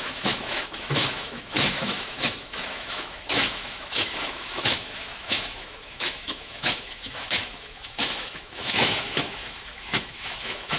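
A steady series of sharp knocks or steps, about three every two seconds, over a thin, steady high-pitched whine.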